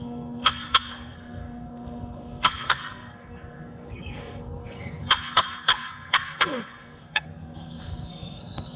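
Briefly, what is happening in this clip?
Wooden turkey box call worked in short sharp hen-turkey notes: a few single strokes early on.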